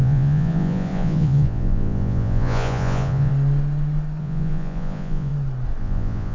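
Renault Super 5 GTS four-cylinder engine heard from inside the cabin, its exhaust running a straight tube in place of the intermediate silencer. The revs climb for about a second and a half, drop, climb again and hold for a few seconds, then fall away about five and a half seconds in, over steady road and wind noise. A short rush of a passing truck comes about two and a half seconds in.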